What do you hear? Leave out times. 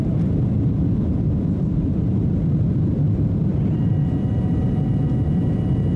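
Steady, loud low rumble of a Boeing 737-800 heard from inside the passenger cabin.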